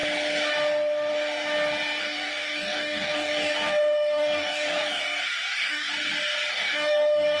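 A 1325 CNC wood router's spindle whining steadily at speed while its bit carves grooves in a wooden panel, with a cutting hiss over the whine. The hiss eases briefly about every three seconds.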